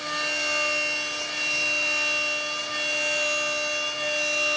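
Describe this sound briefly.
CNC router spindle running with a steady whine while its bit cuts into wood, with a rasping cutting hiss underneath.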